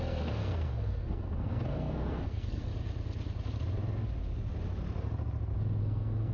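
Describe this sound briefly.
Off-road vehicle engine running under load, its pitch rising and falling again and again as the throttle is opened and eased.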